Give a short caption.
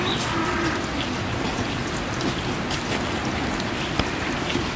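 Outdoor ambience.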